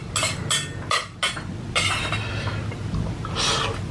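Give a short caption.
Close-miked eating of ramen noodles: an eating utensil clicking and scraping against a dish again and again, amid chewing sounds.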